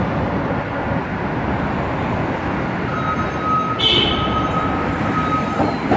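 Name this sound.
elevated train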